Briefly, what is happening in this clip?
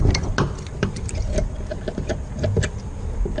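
Irregular clicks, taps and rattles of hand work inside a car door with its trim panel off: a screwdriver prying at plastic wiring connectors and cables against the door's metal frame, with a few sharper knocks, over a faint steady low hum.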